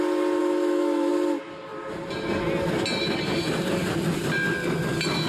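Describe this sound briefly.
Arcade & Attica steam locomotive's whistle blowing two long blasts, a short one and a long one, the standard signal for a grade crossing, as the train nears the crossing. After the whistle the locomotive and its passenger coaches roll past close by, their wheels clicking rhythmically over the rail joints.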